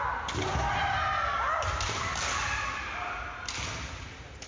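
Kendo bout: bamboo shinai clacking in sharp strikes, feet stamping on a wooden gym floor with low thuds, and fighters' kiai shouts rising and falling in pitch.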